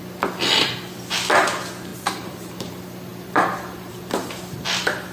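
Plastic chess pieces set down and knocked against each other on a board on a wooden table during a quick exchange of moves, a series of about eight sharp clacks, over a steady low hum.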